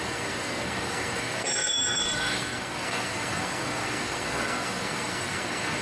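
A single bell ding about one and a half seconds in that rings on for about a second over a steady hiss. It is an interval-timer bell marking the switch to the next exercise set.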